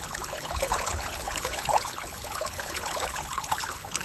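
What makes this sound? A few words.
stream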